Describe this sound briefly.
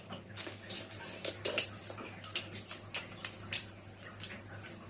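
Willow rods rustling, creaking and clicking as they are bent and wound round into a wreath hoop.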